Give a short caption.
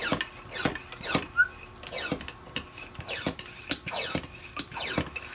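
Handheld vacuum-bag hand pump being pumped on a storage bag's valve, drawing the air out.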